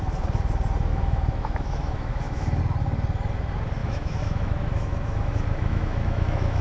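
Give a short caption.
Yamaha MT-15's single-cylinder engine running with a steady low hum as the motorcycle rides along a broken, gravelly mountain road.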